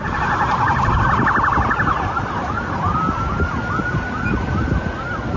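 Several police sirens sounding at once: a fast warble for the first two seconds, then slower repeated up-sweeps with a long, slightly rising tone over them. Beneath them runs the low rumble of road and wind noise from the moving car.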